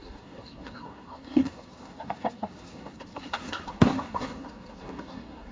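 Chickens clucking, with a few faint high chirps early on and a sharp knock about three and a half seconds in.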